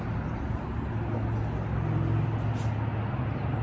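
Steady road traffic noise with a low hum that swells about halfway through.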